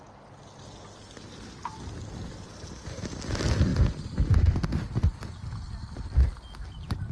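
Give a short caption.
Handling noise from a covered phone microphone: irregular muffled thumps and rubbing, as if the phone is carried in a pocket or hand while moving about.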